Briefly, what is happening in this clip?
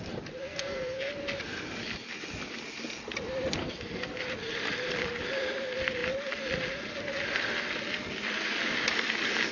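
Mountain bike rolling over dirt and rock singletrack: tyre noise with rattles and knocks from the bike over bumps. A wavering buzz from the rear freehub comes and goes as the rider coasts.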